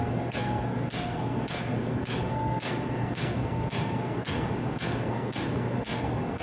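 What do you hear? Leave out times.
Sparks from a Van de Graaff generator's dome snapping across to the ball electrode of a wire-mesh Faraday cage.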